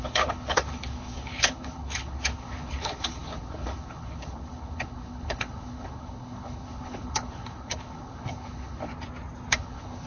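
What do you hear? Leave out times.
Plastic wiring-harness connectors and cables being handled and plugged into the back of a car's head unit.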